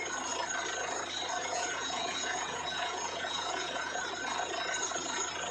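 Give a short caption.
Truck-mounted borewell drilling rig running and drilling, with its air compressor.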